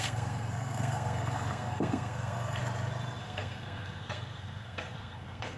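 Light scattered clicks and clinks of a small engine's recoil starter being handled, its pulley and small spring knocked against the housing, with a sharper double clink about two seconds in. A low steady hum sits underneath and fades about halfway.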